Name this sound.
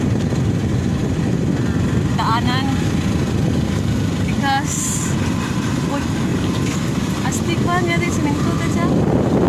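motorcycle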